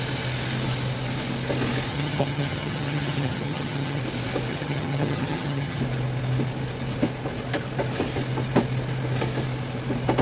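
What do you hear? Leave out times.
A wooden spoon stirring tomato gravy in a pot on a portable gas burner.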